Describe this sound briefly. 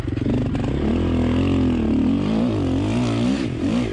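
Enduro dirt bike engine revving hard and easing off over and over as it is ridden at racing pace.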